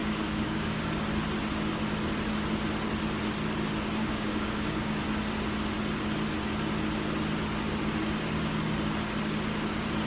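Steady room tone: an even hiss with a low, constant hum under it, like a running fan or mains hum.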